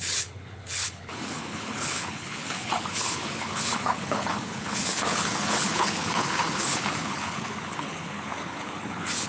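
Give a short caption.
An aerosol spray-paint can hissing in a series of short bursts.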